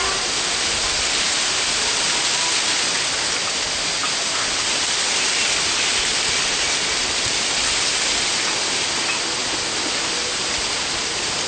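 Steady, even rushing noise of open-air ambience, with a faint high steady tone running through it. A short pitched sound is heard right at the start.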